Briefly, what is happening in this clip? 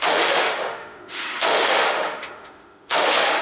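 Norinco MAK-90 semi-automatic 7.62x39mm rifle fired one shot at a time.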